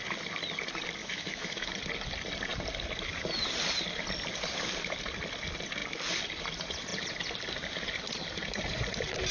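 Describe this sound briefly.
Steady trickling of running water.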